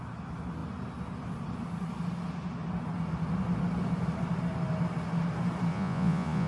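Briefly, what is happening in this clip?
Metro train approaching.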